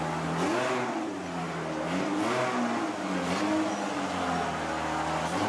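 Car engine running under light throttle as the sedan creeps off, the revs rising and falling four times in a few seconds. The driver is feathering the gas on a manual gearbox with a performance clutch that bites right at the start of the pedal travel, to keep from stalling again.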